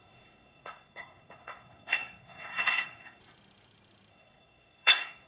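Metal frame poles and corner fittings clinking and clacking together as they are handled and pushed together: a quick run of sharp clinks, a short scraping rattle, then one loud clack near the end.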